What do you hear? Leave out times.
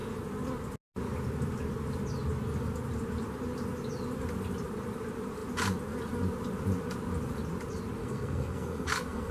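A steady buzzing drone like flying insects, with three sharp clicks and two brief moments where the sound cuts out.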